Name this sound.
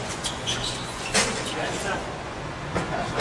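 basketball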